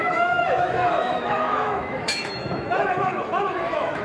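Spectators' chatter and calls around a boxing ring, with a single sharp ring of a bell a little over two seconds in that sustains briefly: the bell starting the round.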